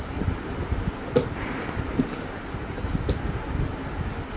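Scissors cutting the plastic packing tape on a cardboard box: irregular clicks and scrapes, the sharpest about one and a half seconds in and again a little after three seconds.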